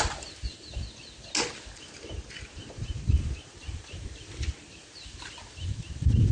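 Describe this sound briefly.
Sharp cracks of dry, cut bamboo being struck or snapped.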